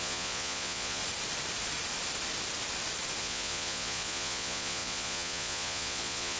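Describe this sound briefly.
Loud, unchanging static hiss, strongest in the high frequencies, with a few faint steady tones under it: the noise of corrupted audio data.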